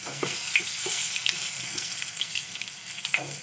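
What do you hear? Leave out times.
Crushed garlic cloves sizzling gently in oil in a frying pan on low heat, a steady hiss with scattered small pops and crackles.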